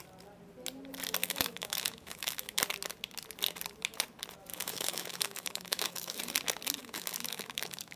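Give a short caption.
Plastic snack-packet wrapper crinkling and tearing as it is handled and opened, in rapid irregular crackles.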